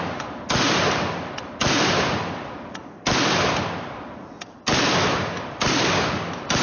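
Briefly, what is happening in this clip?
Street Sweeper 12-gauge revolving-drum shotgun firing 2¾-inch double-aught buckshot.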